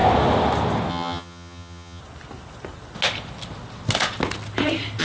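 A steady rushing noise that cuts off suddenly, then a handful of sharp plastic clicks and knocks from a toy lightsaber being handled and swung, the loudest near the end.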